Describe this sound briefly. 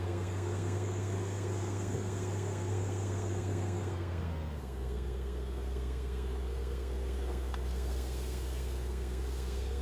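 Truck-mounted borewell drilling rig running steadily under load.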